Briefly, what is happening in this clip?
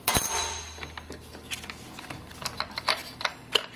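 Irregular metallic clinks and taps as an angle grinder's disc is taken off with a pin spanner and its flange nut and washer are set down on a metal workbench.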